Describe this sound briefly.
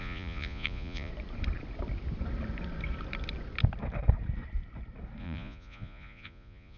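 Muffled underwater noise picked up by a GoPro in its waterproof housing.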